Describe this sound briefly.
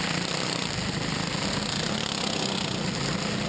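Dirt-track race car engine running hard at racing speed, heard from the cockpit: a loud, steady, rattly drone that hardly changes in level.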